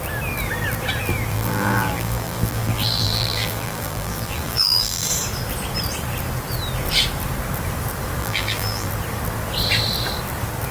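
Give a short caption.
Dawn chorus of mixed birdsong, with calls of a red-shouldered hawk, a Pacific-slope flycatcher and California quail among the chirps and songs.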